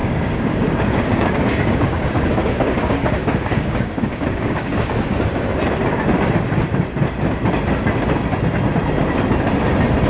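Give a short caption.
Freight train cars, boxcars and centerbeam flatcars, rolling past close by: a steady, loud noise of steel wheels running on the rails.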